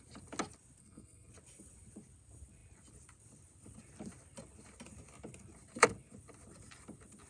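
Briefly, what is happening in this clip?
Screws being driven back in by hand with a screwdriver on a generator's frame: faint handling noises and a few sharp clicks of tool and metal.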